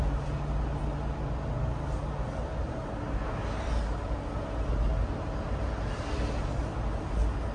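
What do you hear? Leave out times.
Scania multi-axle sleeper bus on the move: a steady drone of engine and road noise.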